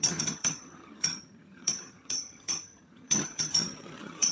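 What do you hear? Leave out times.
Two metal Beyblade spinning tops clashing in a plastic stadium.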